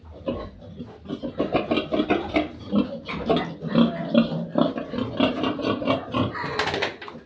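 A group of young piglets grunting over one another, many short grunts in quick succession, with a brief sharper sound about six and a half seconds in.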